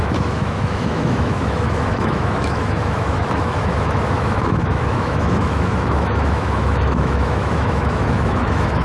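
Steady outdoor courtside ambience picked up by the broadcast microphones: a low rumble with hiss, cutting in suddenly at the start, with a few faint ticks.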